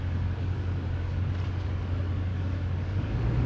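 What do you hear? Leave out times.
2018 Toyota Tundra's V8 engine running at slow trail speed on a dirt track, its low drone stepping up and down with the throttle.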